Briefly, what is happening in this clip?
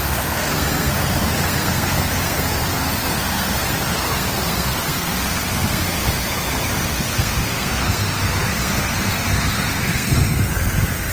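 Steady rushing hiss of a fountain's water and fog-misting jets spraying around the base of a large globe sculpture.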